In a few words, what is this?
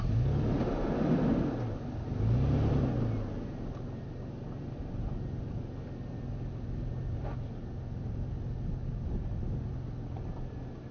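SUV engine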